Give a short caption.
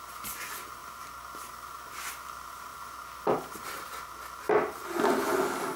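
Cardboard lid of an LP box set lifted off and put down on a wooden floor.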